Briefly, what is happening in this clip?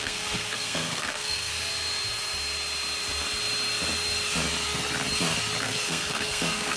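Electric hand mixer running, its beaters whisking thick cake batter in a stainless steel bowl: a steady motor whine with irregular small ticks.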